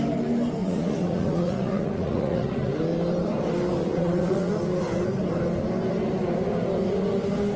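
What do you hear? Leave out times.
Several Brisca F2 stock car engines racing around the oval, their pitch rising and falling as the cars accelerate, lift off and pass.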